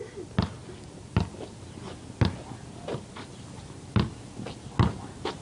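Basketball bouncing on a concrete driveway: about six separate sharp bounces at uneven intervals of roughly a second.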